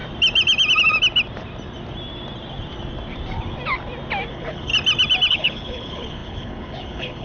United States Minor Outlying Islands - Laysan albatross dancing ...
Laysan albatross dancing ... Sand Island ... Midway Atoll ... calls and bill clapperings ... open Sony ECM 595 one point stereo mic to Sony Minidisk ... warm ... sunny ... blustery morning ...
December 1997